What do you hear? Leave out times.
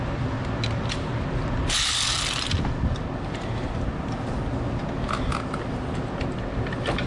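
Cordless electric ratchet spinning 10 mm bolts out of an alternator mount.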